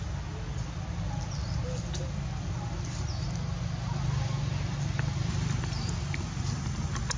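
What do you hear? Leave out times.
Outdoor ambience: a steady low wind rumble on the microphone under a thin, steady high insect drone.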